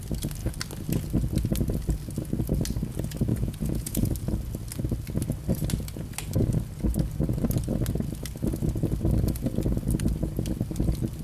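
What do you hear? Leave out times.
Wood logs burning in a fireplace: a steady low rush of flame with frequent sharp crackles and pops from the burning wood.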